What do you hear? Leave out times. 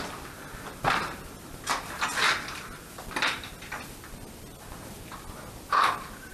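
Irregular knocks, scrapes and crunches, a few at a time with short gaps between them.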